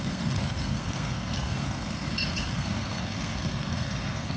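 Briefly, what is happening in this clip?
Butter sizzling and foaming as it melts in a cast iron skillet over a charcoal grill.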